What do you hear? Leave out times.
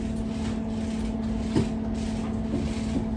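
A steady low hum with a few faint knocks and clicks of handling at a kitchen counter.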